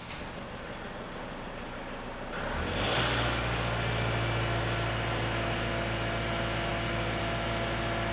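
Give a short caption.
Compact diesel tractor engine running.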